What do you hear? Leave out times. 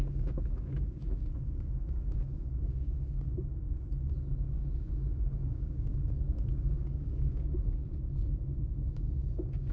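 Steady low rumble inside a moving car's cabin, mostly tyre noise on a street paved with interlocking concrete blocks, together with the hum of the engine.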